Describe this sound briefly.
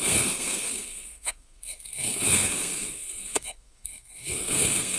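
A metal knife blade slicing down through packed kinetic sand again and again.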